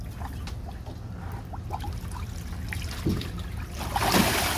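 Water trickling and sloshing as a bear moves about in its water tub, with a louder splash about four and a half seconds in.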